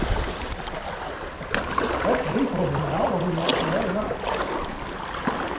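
Shallow creek water running over rocks in a riffle, a steady rushing. A faint voice comes through in the middle.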